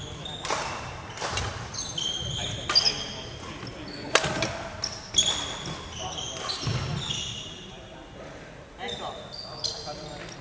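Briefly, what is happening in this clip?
Badminton rally in a sports hall.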